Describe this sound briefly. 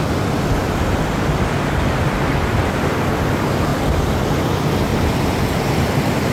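Steady rushing of a small mountain stream cascading over rocks.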